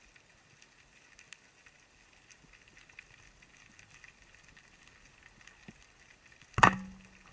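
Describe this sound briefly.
Underwater sound from an action camera in its waterproof housing.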